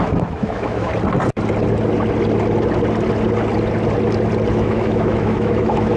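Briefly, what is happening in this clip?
Minn Kota 50-pound-thrust electric trolling motor running with a steady hum, with water washing past the canoe hull.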